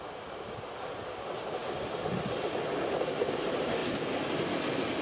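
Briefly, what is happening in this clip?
Freight train passing close by: a Škoda 'laminátka' electric locomotive hauling container flat wagons.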